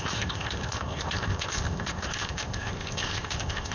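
Puppies and a dog scrabbling in a plastic dish on gravel: quick, irregular clicks and rattles of pebbles and plastic under paws and muzzles.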